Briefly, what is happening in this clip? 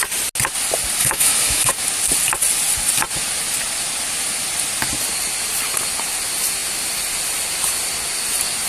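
Chef's knife slicing bell peppers and striking a wooden cutting board: sharp, irregular chops.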